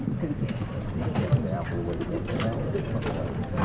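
Indistinct murmur of several voices with shuffling and scattered clicks as people move through a room.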